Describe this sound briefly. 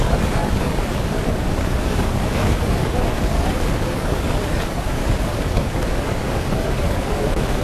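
Steady, even rushing noise with faint voices underneath.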